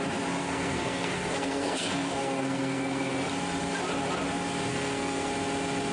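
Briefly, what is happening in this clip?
Alpha 500-ton powder compacting press running through its cycle while pressing powder-metal parts.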